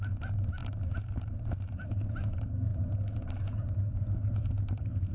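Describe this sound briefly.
Steady, loud rumble of wind and tyre noise picked up by a handlebar-mounted camera as a bicycle rolls fast along a muddy dirt trail.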